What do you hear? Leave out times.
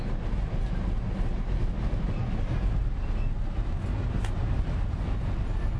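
Steady low rumble of a moving passenger train heard from inside the car.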